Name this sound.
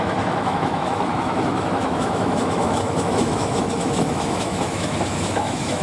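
diesel locomotive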